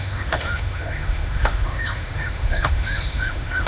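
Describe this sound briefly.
Outdoor field ambience: a low wind rumble on the microphone.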